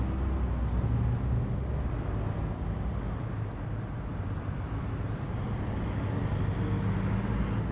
Railway level crossing, Traffic Sound, Train traveling through
Zoom H2n MS+XY